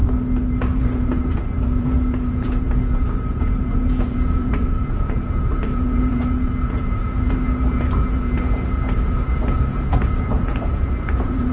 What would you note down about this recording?
equipment used: Olympus LS-10 w/ Soundman OKM II Binaural Mic, From the metro to the escalator to outside. Listen for footsteps.